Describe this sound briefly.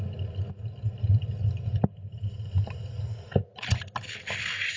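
Steady wind buffeting and road rumble on a handlebar-mounted action camera on a moving bicycle.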